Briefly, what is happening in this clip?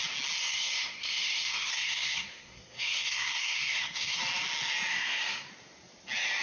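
Sulphur-crested cockatoo screeching loudly and harshly in three long bouts. This is mobbing alarm screeching at a lace monitor near its nest tree.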